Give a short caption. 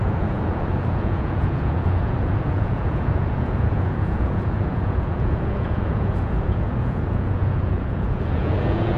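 Steady wind rumble on the microphone and road noise from a vehicle moving along a paved road.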